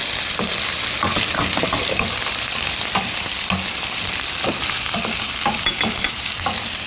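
Onions, cashews, green chilies and curry leaves sizzling in hot oil in a frying pan, with a steady hiss and scattered light taps and scrapes of a wooden spatula stirring them.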